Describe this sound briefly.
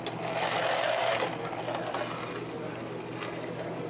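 Metal cocktail shaker tin and ice.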